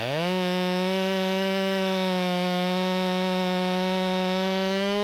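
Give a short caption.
Gas chainsaw with a long bar cutting through the base of a tree stump at high revs, the engine note sagging and recovering as the chain loads up in the wood.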